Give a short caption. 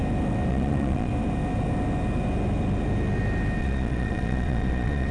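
Helicopter engine and rotor noise heard from inside the cabin, a steady drone with a few steady whining tones above it.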